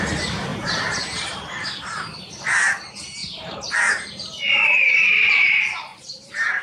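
Black kites calling overhead: many short, high calls, and about four seconds in one long, loud whistling call held for around a second and a half.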